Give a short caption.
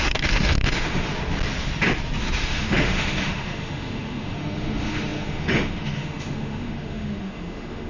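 Mercedes-Benz Citaro city bus engine idling steadily while the bus stands still.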